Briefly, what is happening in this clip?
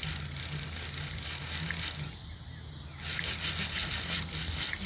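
Fly reel's click-and-pawl ratchet clattering rapidly while a hooked tarpon is played on the line. It goes in two long spells.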